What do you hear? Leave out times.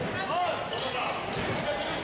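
Live handball game sound in a sports hall: a handball bouncing on the wooden court in repeated knocks, shoes squeaking and players shouting.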